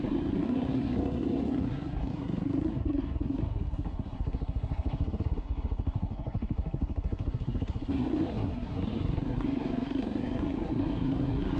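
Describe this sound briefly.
Beta RR 450 enduro bike's single-cylinder four-stroke engine running at low to middle revs while it is ridden slowly over rocky trail, the revs rising and easing off with the throttle.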